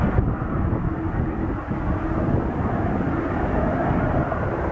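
Volcanic crater fountaining and spattering lava: a steady, deep rumble with no breaks.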